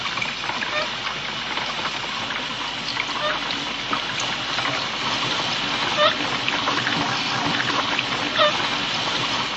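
Liquid trickling and bubbling steadily, with two louder gurgles in the second half: blood running through a transfusion tube from a man's arm into a woman's arm.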